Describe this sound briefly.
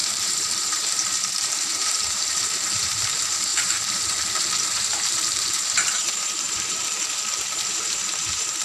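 Chopped okra, tomato and onion frying in mustard oil in a pan: a steady sizzle.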